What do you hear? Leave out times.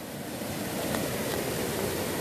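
Small waterfall pouring over a rocky ledge into a shallow river pool.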